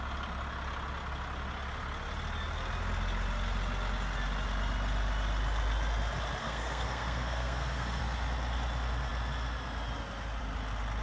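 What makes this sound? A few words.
RC truck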